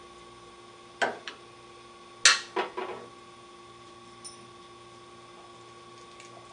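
Metal tools and parts clinking and knocking a few times while being handled, the loudest about two seconds in, over a faint steady hum.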